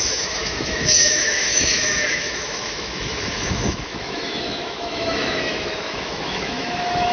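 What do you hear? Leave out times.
EMU local train running past close by: steady rumble of steel wheels on the rails with high-pitched wheel squeal and a few knocks as the wheels cross rail joints.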